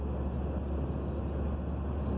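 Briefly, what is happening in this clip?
Steady low rumble of a car's engine and tyres on the road, heard from inside the cabin while driving along a highway.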